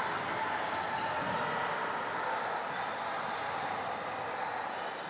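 Steady, echoing noise of an indoor basketball game in a gym, with a basketball bouncing on the hardwood court.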